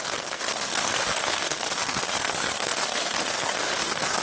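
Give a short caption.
Silver Dragon cone fountain firework spraying sparks.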